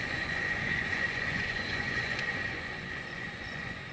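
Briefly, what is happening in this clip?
Bicycle riding along a path: steady tyre and wind noise.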